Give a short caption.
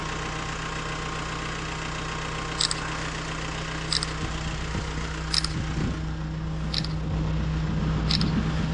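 Hino rollback tow truck's diesel engine idling steadily, a constant low hum.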